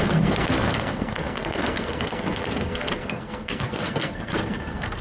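Paper rustling and envelopes being opened by many people in a seated audience: a steady scatter of small crackles and clicks.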